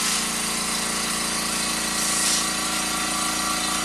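A new 1/5-horsepower TC-20 airbrush compressor running with a steady, even hum and no knocking: a healthy unit, set against the old one with shot bearings and a slapping piston.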